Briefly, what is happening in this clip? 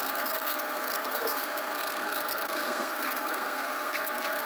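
Ultrasonic dental scaler working on a dog's teeth: a steady whine with a hiss from its water spray and irregular scratchy clicks as the tip scrapes tartar off the teeth.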